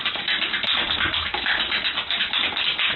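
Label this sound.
horse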